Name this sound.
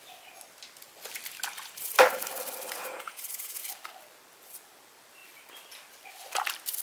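rubbing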